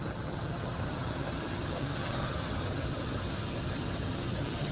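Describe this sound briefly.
Adelaide Metro 3000-class diesel railcars idling at a station, with a steady low engine hum.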